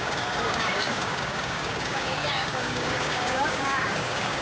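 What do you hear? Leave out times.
Market ambience: several people talking in the background over an engine's steady low hum.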